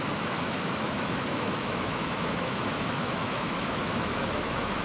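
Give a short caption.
Steady rushing of whitewater rapids on a river in flood, swollen by rain and snowmelt.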